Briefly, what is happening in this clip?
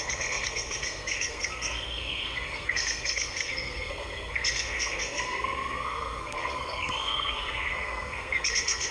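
Birdsong: many birds chirping and calling.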